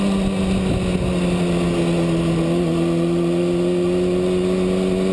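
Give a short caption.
Kawasaki ZX-6R's inline-four engine running at steady revs.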